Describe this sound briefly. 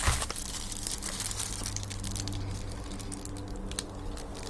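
Plastic courier mailer bag crinkling and tearing as it is handled and opened by hand, a long run of rustles and sharp crackles.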